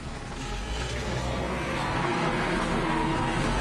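A passing road vehicle, its noise growing steadily louder.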